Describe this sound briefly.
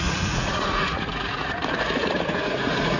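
Surron Ultra Bee electric dirt bike being ridden on a dirt and leaf-strewn trail: a whine from the electric motor and chain drive that rises and falls with speed, over the rumble of knobby tyres on dirt and rocks. The sound starts abruptly as the bike pulls away.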